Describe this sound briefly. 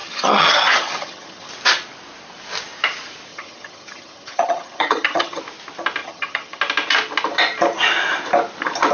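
Irregular metallic clinks, knocks and scrapes of a gearbox being offered up to the clutch and bellhousing at the back of a Ford flathead V8, as it is wiggled to find the clutch spline.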